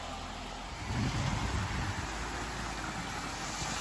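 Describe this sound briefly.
Road traffic on wet pavement, with two vehicles swelling up and fading away as they pass, over a steady low rumble.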